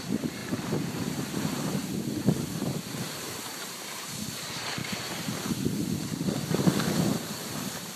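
Wind buffeting the microphone of a skier on the move, mixed with the crackling scrape of skis on packed snow; it swells from about five seconds in and eases near the end.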